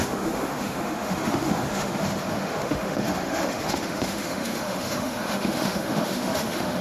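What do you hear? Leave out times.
Riding a 12-inch-gauge miniature railway train: a steady rumble of the wagons' wheels on the rails, with irregular clicks and clacks over the rail joints.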